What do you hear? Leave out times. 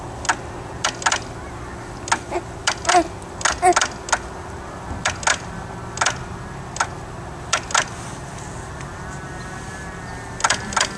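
Sharp, short clicks at irregular intervals, many coming in close pairs, over a faint steady low hum.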